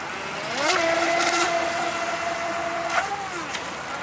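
Whine of an MMP Shark RC speedboat's 3200KV electric motor on a 2S LiPo, rising as the throttle opens just before a second in. It holds steady for about two seconds, climbs briefly, then falls away. There is a sharp smack about a second in as it gets going.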